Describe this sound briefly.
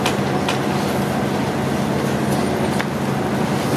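A steady low mechanical hum, like a motor running, with scattered clicks and taps throughout.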